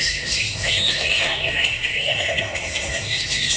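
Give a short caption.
Many caged green leafbirds (cucak hijau) singing at once: a dense, unbroken mix of chirps, warbles and whistles.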